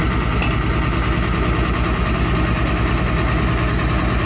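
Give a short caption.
Diesel engine of a truck-mounted borewell drilling rig running steadily, a low throbbing drone.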